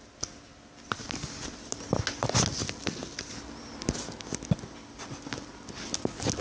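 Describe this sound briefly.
Handling noise of a handheld smartphone.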